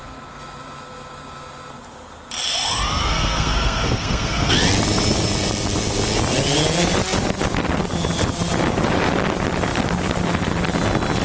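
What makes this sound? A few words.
drone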